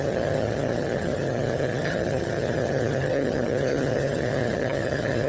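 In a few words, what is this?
elevator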